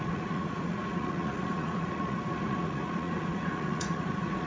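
Air fryer running with a steady fan hum and a thin high whine, with a faint click about four seconds in.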